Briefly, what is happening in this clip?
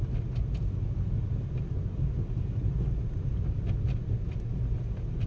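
Steady low rumble of a car driving at city speed, engine and road noise heard from inside the cabin.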